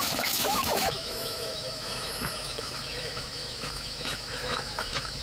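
Chickens in a woven sack squawking briefly as the sack is handled and rustles, for about a second. Then faint, near-quiet outdoor ambience with a steady high hiss and a few faint ticks.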